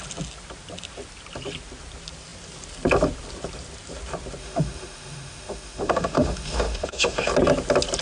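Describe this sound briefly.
Irregular knocks, clicks and rustles from handling gear and a fish aboard a plastic fishing kayak. They come in bursts with quieter stretches between.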